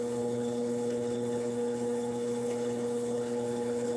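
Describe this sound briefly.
Steady electrical hum, several fixed tones that do not change in pitch.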